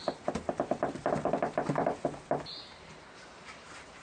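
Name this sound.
chicken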